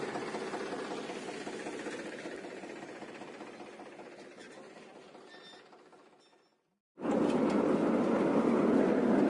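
Paddy threshing machine running steadily. The sound slowly fades over about seven seconds, drops out briefly, then returns loud and close.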